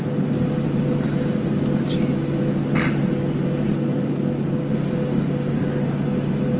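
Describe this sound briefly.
Steady droning hum inside the cabin of a Boeing 737 taxiing on idle engine power.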